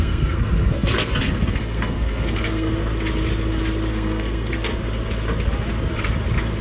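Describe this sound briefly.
JCB 3DX backhoe loader at work: its diesel engine runs steadily, its note rising in spells as the backhoe works. The bucket digs into dry soil with scraping and knocking as clods break and fall.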